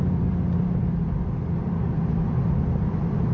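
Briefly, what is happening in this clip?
Lamborghini Gallardo LP560-4's V10 running through an Armytrix valved exhaust with the valves open, heard from inside the cabin while driving: a loud, steady engine note that steps in pitch a few times.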